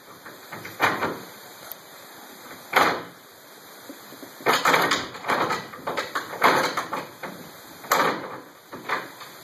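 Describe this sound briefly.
Closed wooden interior door rattling in its frame.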